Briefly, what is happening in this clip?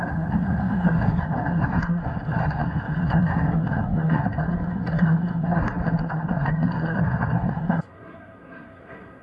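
Narrow-gauge Durango and Silverton steam locomotive. First comes a loud steady running rumble picked up by a camera fixed to the front of the engine. After a sudden change.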